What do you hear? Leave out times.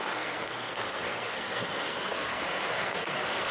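Sea water washing steadily against a breakwater's concrete tetrapods, an even hiss with a few faint ticks.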